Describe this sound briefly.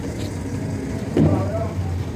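Outdoor street ambience.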